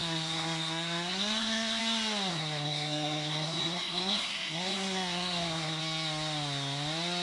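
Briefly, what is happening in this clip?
Two-stroke chainsaw cutting wood at full throttle, its pitch sagging and recovering as the chain loads in the cut.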